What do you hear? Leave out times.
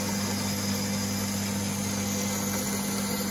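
Myford ML-7 lathe running under power feed, the tool taking a light cut on a metal boss: a steady motor hum.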